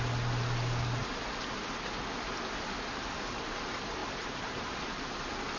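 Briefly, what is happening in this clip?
A steady, even hiss like light rain.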